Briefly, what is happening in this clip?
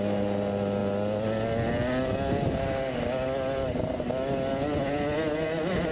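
Rotax 125cc single-cylinder two-stroke kart engine heard onboard at racing speed.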